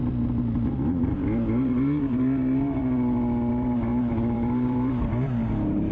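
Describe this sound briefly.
Arctic Cat M8000 Hardcore snowmobile's C-TEC2 800 two-stroke twin running through an NPP exhaust under way.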